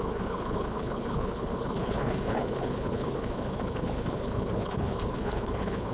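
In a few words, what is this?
car engine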